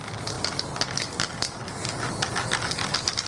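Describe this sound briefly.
Aerosol can of black spray paint fitted with a wide green cap, hissing in many short, rapid bursts as it fills in a black background, with some rattling from the can.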